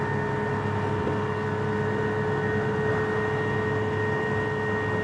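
Elco 48-volt electric outboard running steadily under load, pushing a jon boat at about 7 mph: a constant motor whine over an even rush of water from the wake and wind.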